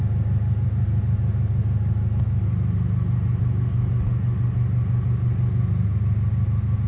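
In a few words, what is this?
engine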